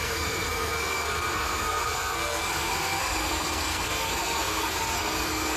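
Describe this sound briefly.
Small electric motors and plastic gearboxes of a toy RC excavator whining steadily as the arm works.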